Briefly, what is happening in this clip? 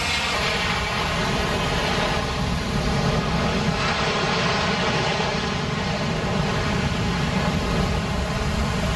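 Boeing 767-300ER airliner's twin jet engines rumbling with a steady whine as the jet rolls out on the runway just after touchdown.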